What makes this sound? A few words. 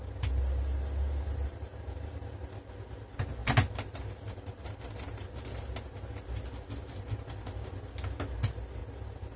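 screwdriver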